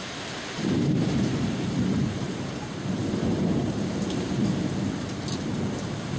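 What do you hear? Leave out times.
Steady rain falling.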